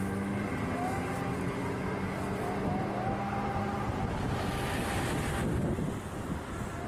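Vehicle engine held at steady revs during a tyre burnout, its pitch nearly level for about four seconds. A rush of noise follows from about four to five and a half seconds in, and then the engine fades.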